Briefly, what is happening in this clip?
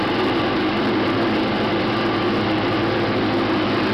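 A 1990 MTD lawn tractor's 12 hp Briggs & Stratton Industrial/Commercial engine running steadily at mowing speed with the deck blades cutting grass.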